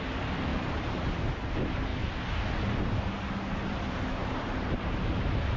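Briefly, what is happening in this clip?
Water rushing along the hulls of a Dragonfly 25 trimaran sailing fast, with wind buffeting the microphone and a steady low hum underneath.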